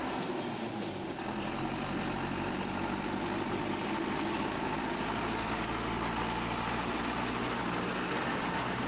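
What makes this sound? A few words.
tractor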